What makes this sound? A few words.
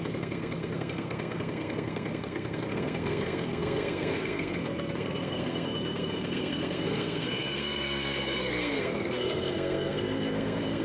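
moped engine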